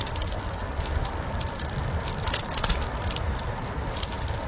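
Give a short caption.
Bicycle riding on a paved path, heard from a handlebar-mounted camera: a steady low wind rumble on the microphone and tyre noise, with scattered sharp clicks and rattles as the bike goes over bumps and joints in the concrete.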